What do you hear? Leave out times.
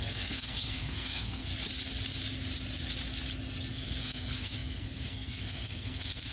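Irregular rustling and crackling, many short bursts at uneven intervals, over a steady low rumble.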